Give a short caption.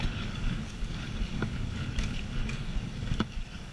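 Riding noise from a gravel bike on a tarmac lane: steady wind rumble on the microphone and tyre noise, with a few sharp clicks of the bike rattling.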